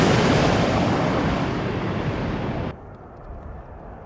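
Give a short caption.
F-16 fighter jets taking off, two passes one after the other.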